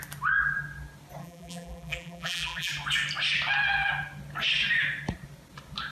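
Budgerigar chattering: a run of short warbled chirps in about five bursts, with small clicks between them.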